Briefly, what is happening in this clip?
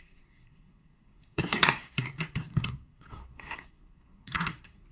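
Plastic Lego Duplo bricks and plates clicking and clattering as they are handled and pressed together, in irregular clusters of sharp clicks.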